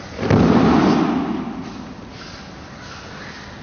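A thrown aikido partner's breakfall onto foam puzzle mats. One sharp slap about half a second in, then about a second of body and uniform noise against the mat as he lands and rolls, fading away.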